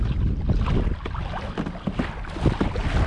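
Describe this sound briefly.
Wind buffeting the microphone in a heavy low rumble, with small waves slapping and splashing against a kayak's hull on choppy water.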